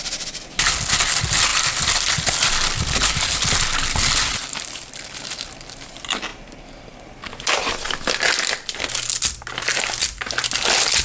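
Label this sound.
knife chopping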